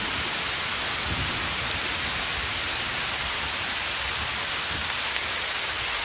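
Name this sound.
thunderstorm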